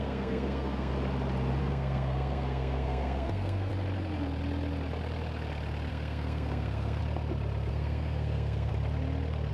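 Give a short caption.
Engine of a truck-mounted forklift running steadily as it drives carrying a load of lumber.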